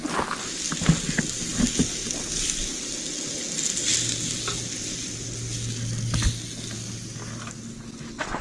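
Chicken fajita meat sizzling on a camp stove's grill, a steady faint hiss, with a few light clicks of tongs turning the pieces early on. A low steady hum joins about halfway through.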